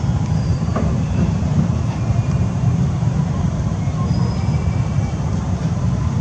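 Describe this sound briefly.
A steady low rumble.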